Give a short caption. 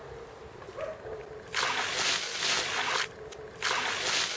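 Ice water poured from a plastic bucket over a person, splashing onto him and the grass in two loud gushes.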